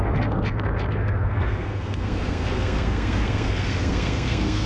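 Rigid inflatable boat's engine running at speed with a steady low drone, under rushing water and wind buffeting the microphone. A few short sharp slaps of water in the first second and a half.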